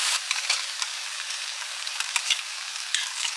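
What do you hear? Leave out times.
Spinach and mushrooms sizzling steadily as they stir-fry in a nonstick frying pan, their moisture cooking off. Wooden chopsticks click and scrape against the pan now and then as the greens are turned. The sizzle jumps abruptly louder or softer several times.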